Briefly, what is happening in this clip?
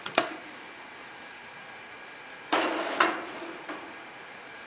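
Spatula knocking and scraping against a frying pan as rice is stir-fried on an induction cooktop, many quick knocks over a steady sizzle.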